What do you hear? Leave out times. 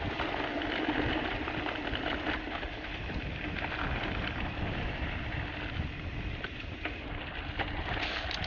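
Mountain bike riding over a rough, stony dirt trail: tyres crunching on loose gravel and the bike clicking and rattling over the bumps, with wind noise on the microphone.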